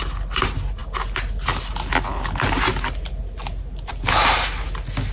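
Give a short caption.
Stickers and paper being handled on a desk.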